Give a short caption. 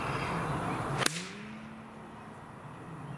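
Backyard ambience: birds calling over a low steady hum.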